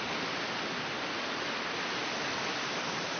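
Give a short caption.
Loud, steady rush of a rocky mountain stream tumbling over small rapids.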